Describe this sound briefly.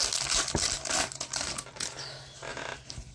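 A foil trading-card pack wrapper (Upper Deck Series One hockey) being torn open and crinkled by gloved hands.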